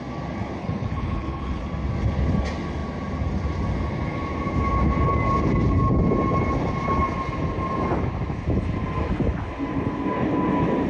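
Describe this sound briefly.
Jet airliner's engines going by.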